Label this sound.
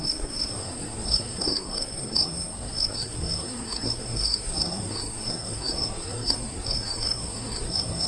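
cricket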